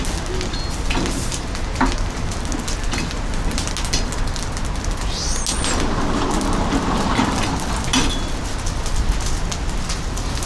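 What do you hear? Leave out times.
Kebabs cooking over a charcoal grill, with steady sizzling and scattered crackles and pops.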